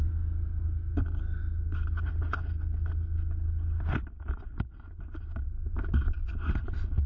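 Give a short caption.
Supercharged Mazda MX-5 Miata's four-cylinder engine idling with a steady low rumble, heard from a camera on the hood.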